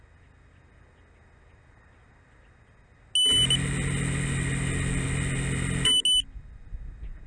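Small FPV drone's motors spinning at a steady idle for under three seconds without lifting off, starting and stopping abruptly. A short high beep sounds as they start and another as they stop.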